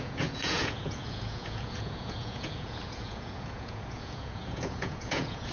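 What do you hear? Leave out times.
DeWalt 20V cordless drill driving screws into a gas grill's base in a dozen or so short bursts, each a brief motor whine.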